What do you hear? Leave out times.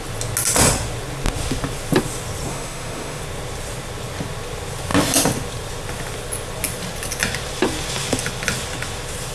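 Scattered sharp clicks and knocks of a circuit board and soldering iron being handled on a hard workbench.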